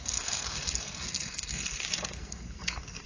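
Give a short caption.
Low rumble of wind on the microphone.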